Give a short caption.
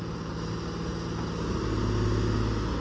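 Case 125B tracked excavator's diesel engine running steadily, its pitch and load swelling and easing as the boom and bucket work stumps and debris, with a few faint knocks.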